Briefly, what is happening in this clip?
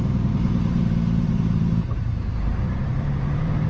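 Kenworth W900 dump truck's diesel engine pulling under load, heard from inside the cab.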